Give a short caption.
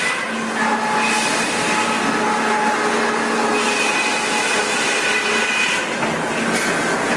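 Sawmill machinery running.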